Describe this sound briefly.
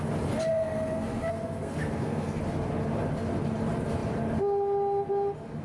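Small narrow-gauge train running, heard from the locomotive's cab: a steady low engine hum over rumbling wheel and rail noise.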